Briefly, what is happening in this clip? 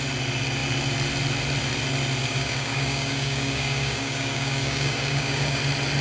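Syma X1 toy quadcopter's four small coreless electric motors and propellers whining, heard from a camera mounted on the craft.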